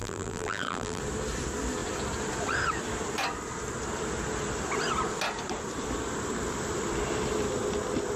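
Honeybees buzzing around an open hive, a steady hum, with two sharp clicks about three and five seconds in.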